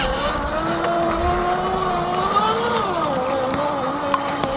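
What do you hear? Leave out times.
RC4WD Trail Finder 2 scale crawler's electric motor and geared drivetrain whining as it crawls up a steep rock, the pitch rising and falling with the throttle as the truck struggles for grip. A few sharp clicks sound over the whine.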